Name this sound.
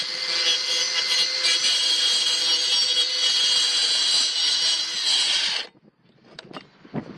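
circular saw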